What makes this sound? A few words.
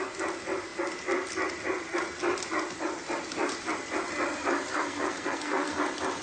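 model train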